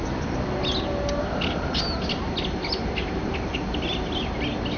At level crossing, Birds, Train traveling through, The weather is very hot
Zoom H2n MS+XY